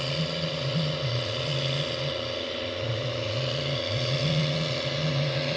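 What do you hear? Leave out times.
Case IH 225 tractor engine running under load while pulling a seed planter, growing louder as the tractor approaches, with a steady high whine over the engine note.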